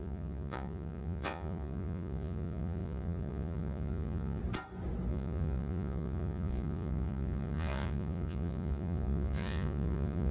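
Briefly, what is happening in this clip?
Metal spatula striking a flat steel griddle while a dosa is chopped into pieces.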